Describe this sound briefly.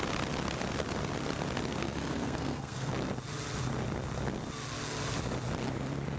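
Multirotor drone's motors and propellers buzzing in a steady hum while in flight, with wind rushing over the microphone.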